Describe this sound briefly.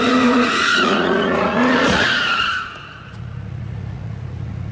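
A car's engine revving hard with tyres squealing as it drifts across the parking deck, the pitch rising and falling as the revs change.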